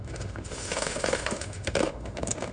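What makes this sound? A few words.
jewelry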